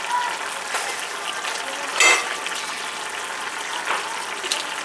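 Cauliflower and pea curry in coconut-milk gravy bubbling and sizzling in a frying pan, the gravy much reduced and thick, with small crackles throughout. A single sharp clink, the loudest sound, about two seconds in.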